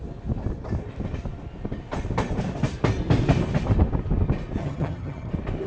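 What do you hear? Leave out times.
Wheels of an Indian Railways sleeper-class passenger coach clacking and rattling over the rails as the train runs along.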